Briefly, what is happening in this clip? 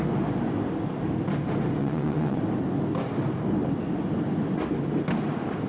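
Aerial fireworks shells bursting over the sea in quick succession.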